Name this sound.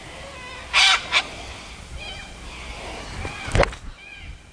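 golf club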